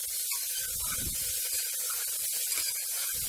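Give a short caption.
Sliced onions, whole spices and green chillies sizzling in hot oil and ghee in an aluminium pressure cooker, with a steady hiss. A spoon stirring them scrapes and knocks against the pot several times.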